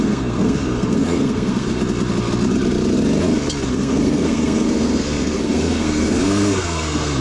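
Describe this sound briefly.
Dirt bike engine running under constantly changing throttle, its revs rising and falling.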